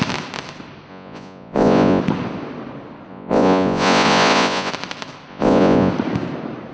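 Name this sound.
firework cake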